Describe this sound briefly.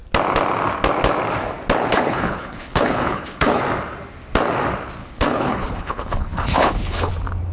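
Rapid pistol fire in a practical-shooting stage.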